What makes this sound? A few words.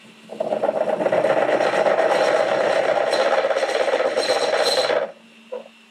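drill press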